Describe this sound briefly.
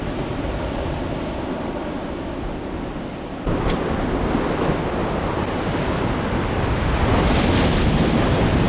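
Ocean surf breaking and washing on a rocky shore, with wind on the microphone.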